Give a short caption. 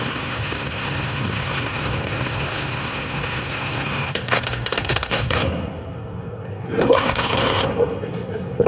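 Stick arc welding.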